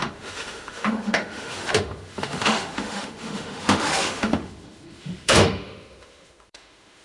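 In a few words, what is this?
rolling pin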